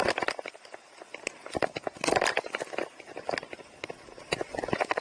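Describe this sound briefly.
Mountain bike riding over a dry, bumpy dirt trail, rattling and clattering in irregular clusters of sharp clicks and knocks as it rolls over bumps.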